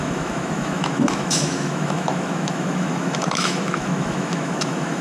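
Scattered small plastic clicks and knocks from handling the opened plastic housing and loose parts of a counterfeit 85 W MagSafe 2 MacBook power adapter. The sharpest click comes about three and a half seconds in.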